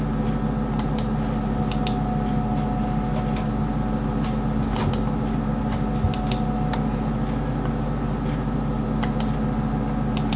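Computer mouse clicking: short sharp clicks, mostly in quick pairs, scattered a few seconds apart, over a steady low electrical hum.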